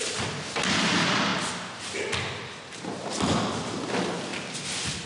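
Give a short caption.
Jujutsu throw on a dojo mat: a short shout as the attack comes in.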